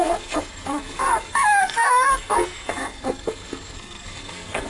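Puppies at play, giving a run of short yips followed by two louder, high whining yelps about one and a half seconds in, then quieter scuffling.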